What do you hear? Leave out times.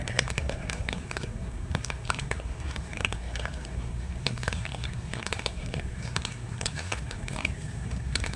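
Several cats crunching dry kibble, a dense irregular patter of small crisp crunches, over a steady low hum.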